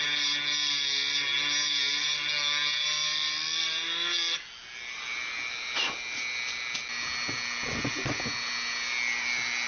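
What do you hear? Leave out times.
Handheld rotary tool with a diamond-coated bit grinding into sedimentary stone, its motor whine wavering in pitch as the bit bears on the stone, over a hiss of grinding. Light, slow cuts outlining the edge of a letter.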